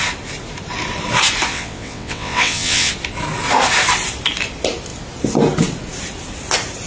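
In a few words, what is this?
pen on paper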